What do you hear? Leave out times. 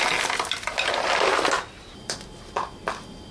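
Kitchen prep clatter of clams and enamel containers: rustling.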